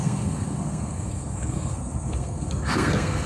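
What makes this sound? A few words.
car tray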